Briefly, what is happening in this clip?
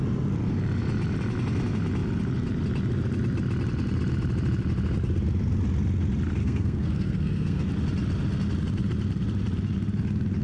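Yamaha F1ZR two-stroke engine running through a KBRS aluminium slip-on silencer, ridden steadily at road speed.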